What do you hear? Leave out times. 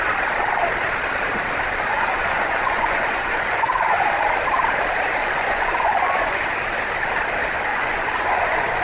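A large flock of sandhill cranes calling: a steady chorus of rolling, rattling calls.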